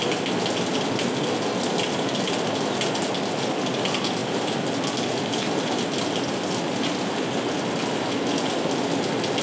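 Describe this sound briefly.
Heavy rain falling steadily: a dense, even hiss with many sharp drop ticks scattered through it.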